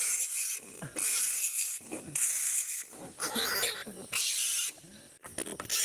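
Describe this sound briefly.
Flying fox (kalong) calls.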